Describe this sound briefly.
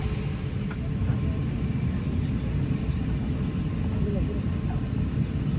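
Steady low rumble of an Airbus A350 cabin's air conditioning while the airliner is parked at the gate, with a constant hum over it and a few faint clicks.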